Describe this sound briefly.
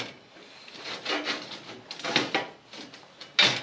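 Steel pieces knocking and scraping against a steel welding table as flat steel slats are handled and fitted into a frame: a string of separate clanks and scrapes.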